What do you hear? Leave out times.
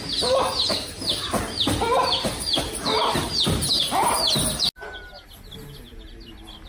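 Chicks peeping in a quick stream of short, high, falling notes, with a hen clucking lower among them.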